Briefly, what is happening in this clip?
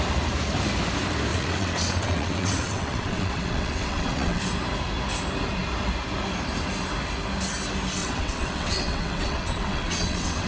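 A long freight train's cars rolling steadily past: a continuous rumble of wheels on rail, with scattered sharp clacks from wheels over joints and faint high wheel squeal.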